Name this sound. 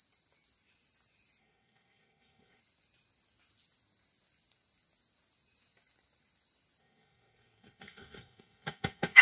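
rooster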